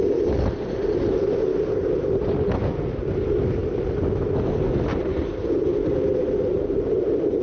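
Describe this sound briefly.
Street luge wheels rolling fast on asphalt: a loud, steady rolling roar, with a few faint clicks along the way.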